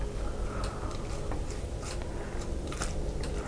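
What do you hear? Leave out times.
Metal kitchen tongs clicking and tapping against a glass container and a plate as cooked kale and bok choy are lifted and dropped in: a dozen or so faint, irregular clicks.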